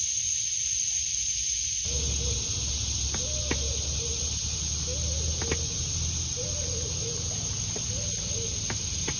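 Steady high-pitched drone of insects in the surrounding woods. From about one and a half seconds in, a short lower call repeats roughly once a second beneath it, with a few light ticks.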